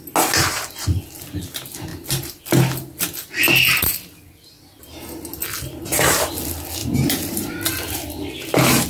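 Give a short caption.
Metal spoon stirring a thick mix of flour and grated bottle gourd in a stainless steel bowl: irregular scrapes and clinks against the bowl.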